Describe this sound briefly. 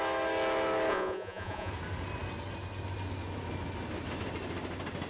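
Norfolk Southern freight locomotive sounding its air horn as it approaches.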